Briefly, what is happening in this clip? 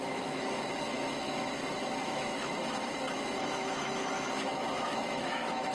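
Light clicks of a drill bit being changed in a drill press chuck.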